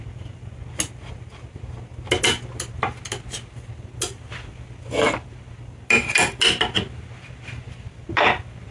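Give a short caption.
Irregular metal clicks, clinks and light scrapes of the steel and cast-iron parts of a Stanley No. 5 hand plane being reassembled and adjusted with a screwdriver.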